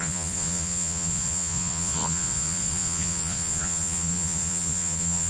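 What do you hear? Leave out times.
Insects droning in one steady high-pitched tone.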